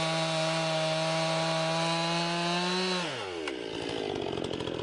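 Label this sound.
chainsaw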